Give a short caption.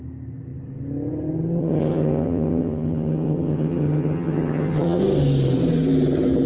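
2003 Mustang Cobra's supercharged 4.6-litre V8, breathing through an off-road X-pipe and Borla Stinger mufflers, grows louder as the car pulls up.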